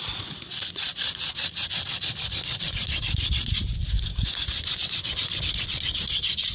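Fast, rhythmic hand scraping or rubbing strokes, several a second, with a brief pause near the end.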